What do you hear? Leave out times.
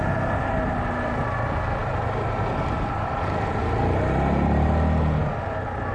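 Yamaha Kodiak 450 ATV's single-cylinder engine running steadily while riding.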